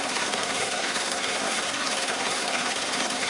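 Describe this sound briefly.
Cine film projector running: a steady, rapid mechanical clatter from the film transport, with a low motor hum underneath.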